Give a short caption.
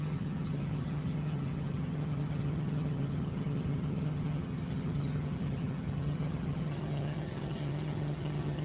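Steady motor hum of a kitchen range hood fan over oil sizzling as fish fry in a wok.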